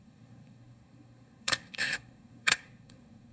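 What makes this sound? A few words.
camera shutter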